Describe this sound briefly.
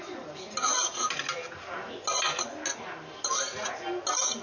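A utensil scooping cooked ground turkey out of a pan.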